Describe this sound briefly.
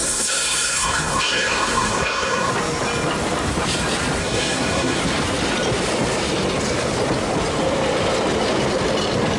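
Frisco 1630, a 2-8-0 steam locomotive, working toward a grade crossing with its whistle blowing several notes at once, held long, over a quickening beat of exhaust chuffs.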